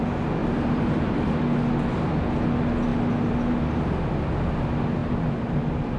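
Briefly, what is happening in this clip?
Loaded shopping cart rolling over a concrete warehouse floor: a steady rumble with a low hum under it.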